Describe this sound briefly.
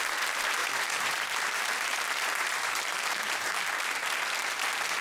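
Audience applauding.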